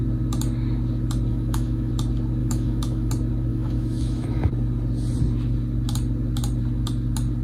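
Computer mouse clicking: sharp single clicks about every half second, in two runs with a short pause between, over a steady low electrical hum.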